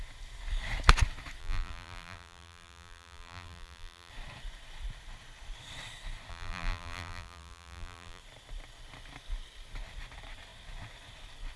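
Handling noise from a spinning rod and reel held close to the microphone: soft knocks and rubbing over a low wind rumble. One sharp click a little under a second in is the loudest sound.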